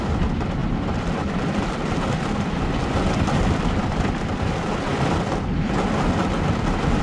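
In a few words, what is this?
rain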